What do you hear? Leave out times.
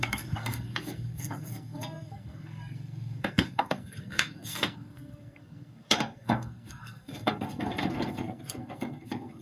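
Scattered clicks, knocks and scraping from an amplifier's case being handled while its seal is broken and the case opened.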